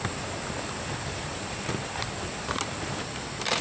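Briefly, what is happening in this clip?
A few sharp knocks over a steady background hiss.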